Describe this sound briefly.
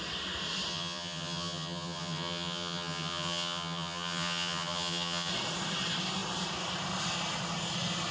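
Airbus A320-214's CFM56-5B turbofan engines running at low taxi power, a steady jet whine with a low hum that grows steadily louder as the airliner rolls slowly closer along the runway.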